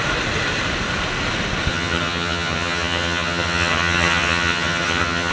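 Sea waves washing and splashing among the concrete blocks of a breakwater, a steady surf noise that swells a little about three and a half seconds in.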